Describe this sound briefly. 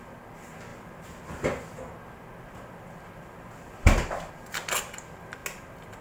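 Dishes and kitchenware knocking and clattering: a handful of sharp knocks.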